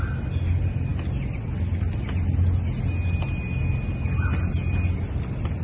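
Steady low machine hum of a poultry shed's running evaporative cooling-pad system, with faint bird calls over it and a thin high note held for about two seconds in the middle.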